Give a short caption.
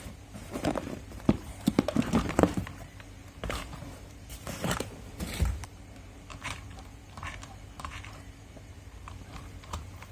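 Packaging being handled close up: crinkling and rustling with scattered light clicks and knocks.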